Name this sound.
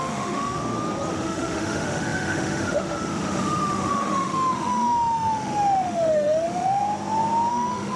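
fire engine siren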